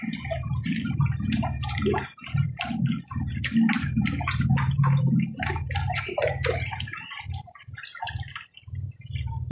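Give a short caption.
Water lapping and gurgling against the hull of a small boat moving slowly along a canal, with many small irregular drips and splashes.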